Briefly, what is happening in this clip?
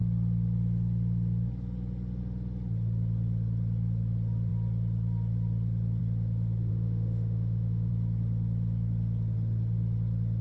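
Engine of a compact tracked crane running steadily as it lifts an old wooden utility pole, its speed stepping up and down several times as the hydraulics take load.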